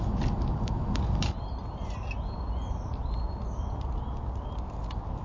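Wood campfire crackling with sharp pops for about two seconds, then, after an abrupt cut, small birds giving a few short chirps over a steady low rumble.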